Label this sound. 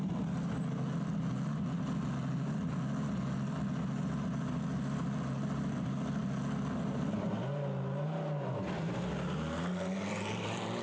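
race car engine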